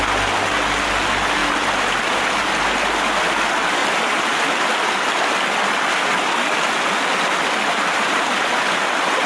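River water rushing steadily over rocks and small rapids.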